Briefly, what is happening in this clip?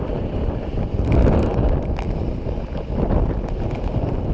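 Storm-force wind gusts buffeting the microphone.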